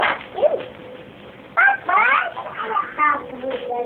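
Young children's voices: short high-pitched calls and babble, with a rising squeal about two seconds in.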